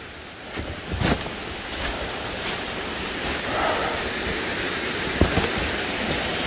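Steady rush of a waterfall and stream, swelling louder from about half a second in, with a few crunching footsteps on dry leaves and rock.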